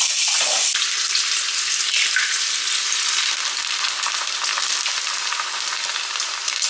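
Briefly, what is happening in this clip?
Bacon and a slice of bread frying in oil in a nonstick frying pan.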